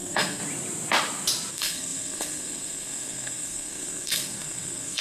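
Dry branches and twigs cracking and snapping as they are pulled from a firewood pile: about six sharp cracks, the loudest near the end. Under them, insects drone steadily at a high pitch.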